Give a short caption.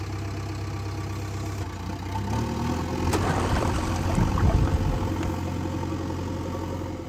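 Vehicle engine idling steadily, its pitch shifting up and down in small steps.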